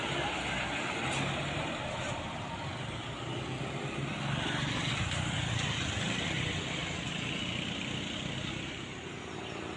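Medium-sized bus's diesel engine running as it rounds a hairpin bend and passes close by. It grows louder towards the middle as it goes past, then eases off as it pulls away.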